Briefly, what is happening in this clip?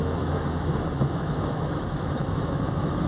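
Car engine and tyre noise heard from inside the cabin as it drives along an asphalt road.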